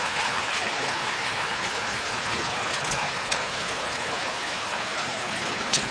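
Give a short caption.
Hail storm with heavy rain: a steady downpour hiss with scattered sharp ticks of hailstones striking.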